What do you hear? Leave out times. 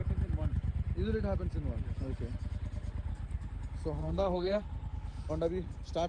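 Adventure motorcycle engine running at a fast, even idle just after a cold start at high altitude, with voices over it.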